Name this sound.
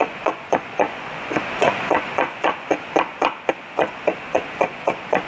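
axe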